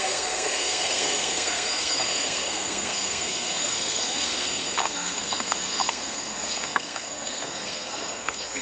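Wheels of a freight train's hopper wagons squealing as the train runs away round a curve, a steady high-pitched squeal over the rumble of the wagons. A few sharp clicks come in the second half, and the squeal stops just before the end.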